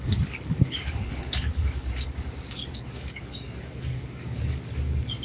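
Wind buffeting the phone's microphone in a low, uneven rumble, with scattered faint bird chirps and a few light clicks.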